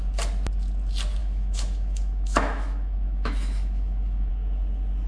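Chef's knife slicing spring onions on a wooden cutting board: about five cuts, roughly one every three-quarters of a second, stopping a little past halfway, over a steady low hum.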